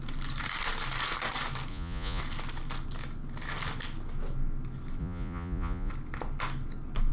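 Crinkling of opened trading-card pack wrappers and cards being handled, in scattered rustling bursts with a few sharp clicks.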